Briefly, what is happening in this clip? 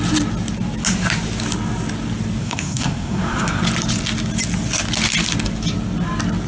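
Black adhesive plastic film being peeled and torn off a carved sign by hand: irregular sharp crackles and ticks, with short stretches of tearing and crinkling.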